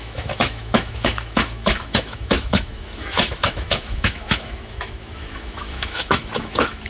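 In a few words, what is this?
concrete tamping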